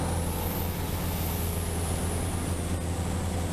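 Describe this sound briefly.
Race truck's turbodiesel engine heard onboard under racing load: a steady deep drone with a high whistle that rises and falls several times as the throttle opens and closes.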